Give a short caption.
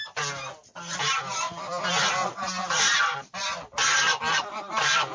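A flock of farm poultry calling continuously in quick, overlapping honking calls.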